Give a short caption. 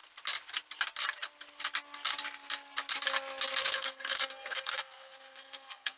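A ratchet wrench clicking in quick runs of ticks with short pauses, backing off the 13 mm nuts that hold a Jeep Cherokee XJ's master cylinder to the brake booster.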